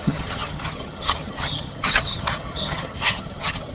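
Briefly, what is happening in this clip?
Shredded red cabbage and onion being mixed with mayonnaise in a glass bowl.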